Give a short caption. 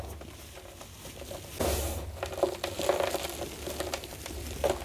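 Dehydrated gym chalk, soaked with dishwasher tablets and dried, crushed and crumbled between bare hands.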